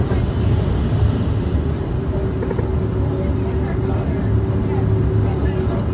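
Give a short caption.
Steady cockpit noise of an aircraft on final approach: a dense low rumble of airflow and engines.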